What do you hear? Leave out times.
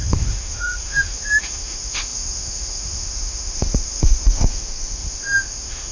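Steady high drone of insects, with a bird's short whistled chirps in two runs.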